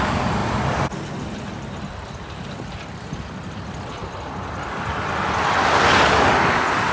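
Passing road traffic: a van goes by close with a rush of tyre and engine noise that cuts off abruptly just over half a second in. Then the low steady drone of a Kubota L2402DT tractor's diesel engine as it drives along, with a second vehicle swelling loud as it passes about five and a half seconds in.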